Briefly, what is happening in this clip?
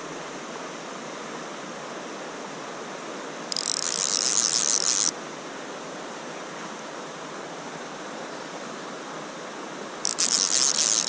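Fly reel's click-and-pawl drag buzzing as a big rainbow trout runs and pulls line off the reel.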